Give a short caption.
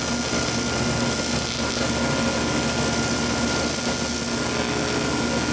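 AC TIG welder on aluminum.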